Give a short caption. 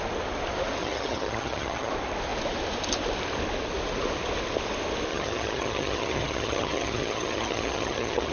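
River water flowing over a shallow, rocky riffle: a steady wash of running water.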